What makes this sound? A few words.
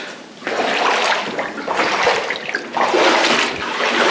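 wading footsteps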